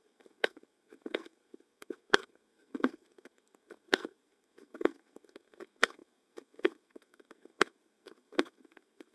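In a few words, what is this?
embroidery needle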